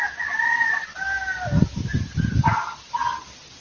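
A rooster crowing faintly, a drawn-out call held steady for about a second, then a second part that drops in pitch. Low thumps follow about halfway through.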